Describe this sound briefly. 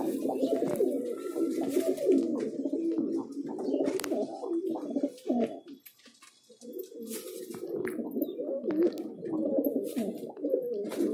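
Many domestic pigeons cooing at once in a breeding loft.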